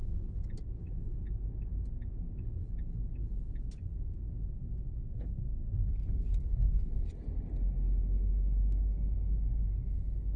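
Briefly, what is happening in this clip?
Car cabin noise while driving slowly: a steady low rumble from the engine and tyres on the road, with scattered light clicks.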